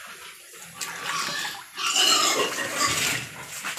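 A pig squealing, loudest a couple of seconds in.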